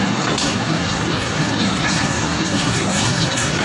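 Hot oil sizzling steadily in a frying pan on a gas stove, with small crackles and pops scattered through it.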